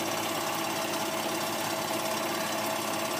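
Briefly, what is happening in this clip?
Film projector running: a steady, rapid mechanical clatter from the film-advance mechanism, over a steady motor hum.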